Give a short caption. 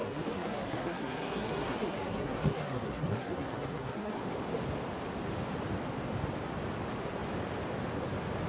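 Ocean surf breaking and washing through the shallows, with wind on the microphone.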